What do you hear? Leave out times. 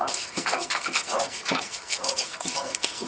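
Abrasive hand rubbing strokes on a surface.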